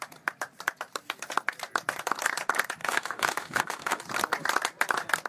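A small group of people clapping their hands: a steady run of separate sharp claps.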